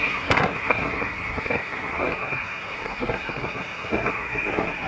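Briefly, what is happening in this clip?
Derbi Terra Adventure 125 motorcycle's single-cylinder engine running under way, with heavy wind buffeting on the camera microphone.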